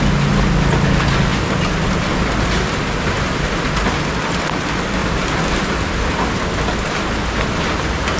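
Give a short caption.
Steady rain falling.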